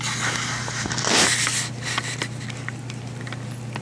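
Domestic cat eating watermelon chunks from a bowl: small, irregular wet clicks of chewing and licking, with one brief loud burst of noise about a second in.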